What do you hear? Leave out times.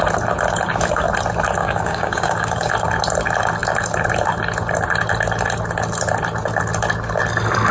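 Mainstays single-serve coffee maker brewing a K-cup: coffee trickles and splashes into a mug.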